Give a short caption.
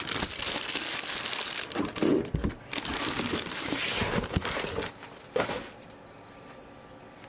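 Plastic bags around model-kit parts runners crinkling and rustling as the kit box is handled, with scattered light knocks of the cardboard box.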